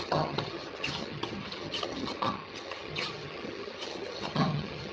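Semolina dough being kneaded by hand in a stainless steel bowl: soft irregular squishing and tapping, with a few sharper knocks against the metal bowl.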